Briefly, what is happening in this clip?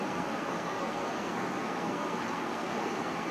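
Solidoodle 3 desktop 3D printer running a print: a steady hum and hiss with two constant tones, and a faint high whine that wavers up and down as the print head moves.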